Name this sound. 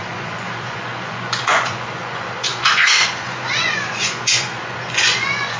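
cat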